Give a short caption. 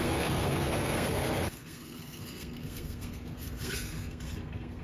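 Soy-braised chicken simmering and bubbling in a frying pan, a steady rain-like sizzle as the sauce reduces on low heat.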